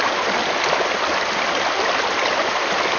中路坑溪, 埔里鎮桃米里 - Flow
Bird calls, Brook, Flow
Zoom H2n MS+XY
26 August 2015, ~17:00